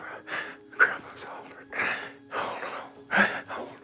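A man's quick, heavy breaths and gasps, about two a second, from distress while reliving a frightening memory under hypnosis.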